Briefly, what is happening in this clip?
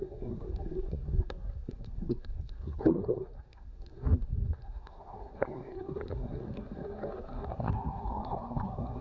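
Muffled underwater noise picked up by a camera in a waterproof housing: a steady low rumble with a few sharp clicks.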